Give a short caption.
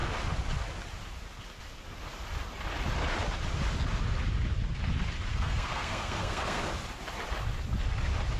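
Heavy wind buffeting the microphone while moving fast downhill on snow.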